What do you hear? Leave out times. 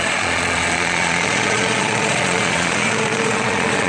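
Farm tractor's diesel engine running steadily as it pulls a tiller through the soil.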